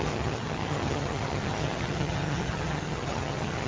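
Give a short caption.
River rapids rushing steadily over rocks at high water, with low wind rumbles on the microphone now and then.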